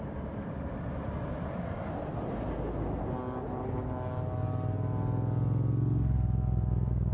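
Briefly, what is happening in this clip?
Heavy trucks and cars driving past.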